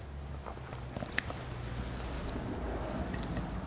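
A man drinking from a wine glass: faint sips and swallows over a steady low hum, with one small sharp click a little over a second in.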